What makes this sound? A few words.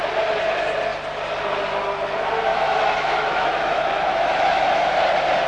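crowd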